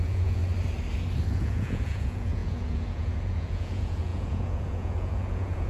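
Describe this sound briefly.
FrontRunner diesel-electric commuter locomotives idling at a station platform: a steady low engine rumble and hum.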